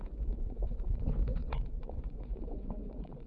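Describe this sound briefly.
Muffled underwater ambience picked up by a camera in its waterproof housing: a steady low rumble of water with scattered small clicks and knocks.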